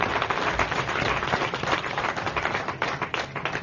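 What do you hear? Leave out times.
Audience applause.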